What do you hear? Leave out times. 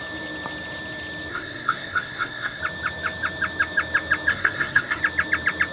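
Pearly-vented tody-tyrant (mosqueta ojo dorado) singing.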